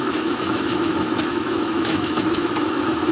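Kitchen knife slicing a leek into small rings on a plastic cutting board, in quick runs of short cuts with brief pauses between, over a steady low hum.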